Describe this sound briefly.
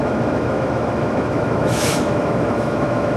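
Pakistan Railways GEU-40 diesel-electric locomotives standing with their engines idling.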